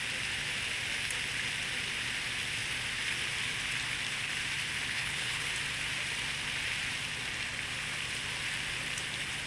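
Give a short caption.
Large park fountain's jets splashing into its basin: a steady hiss of falling water.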